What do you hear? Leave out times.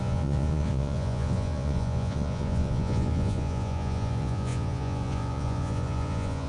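Farmtrac 26 hp compact tractor's diesel engine running steadily at a constant speed.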